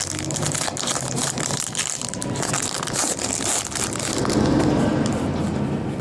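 Foil trading-card pack being torn open and crinkled: dense crackling and rustling of thin foil wrapper, busiest for the first four seconds, then a softer rustle.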